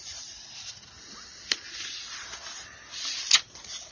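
Paperback book pages being turned and rubbed by hand, giving a soft papery rustle. Two sharp page flicks snap out, the first a little under two seconds in and a louder one about three and a half seconds in.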